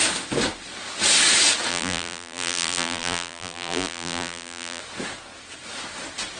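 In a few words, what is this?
sleeping bag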